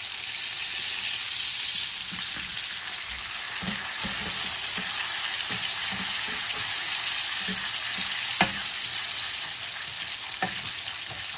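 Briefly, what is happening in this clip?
Beef steaks sizzling in bubbling butter in a ridged grill pan, a steady frying hiss. A metal spoon basting the meat clicks and scrapes against the pan now and then.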